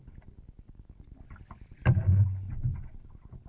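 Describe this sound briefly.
A gaff and a hooked fish knocking against the side of a small fishing boat as the fish is gaffed and hauled aboard.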